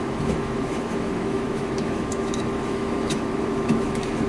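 A few faint, light clicks and ticks of an Allen key turning the long extruder screws out of a 3D printer's extruder assembly, over a steady low hum.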